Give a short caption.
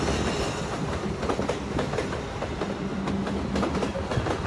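Loaded freight cars rolling past on a curve: a steady rumble with wheels clicking over rail joints.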